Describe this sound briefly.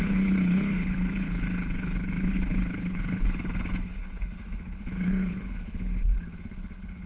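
Enduro motorcycle's single-cylinder engine, heard from a camera on the bike, revving up and down while riding a rough dirt trail uphill, with occasional knocks and clatters.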